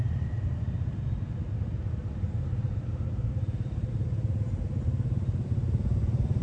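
Steady low engine rumble, growing a little louder near the end.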